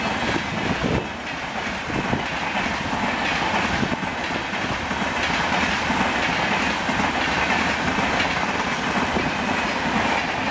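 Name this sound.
train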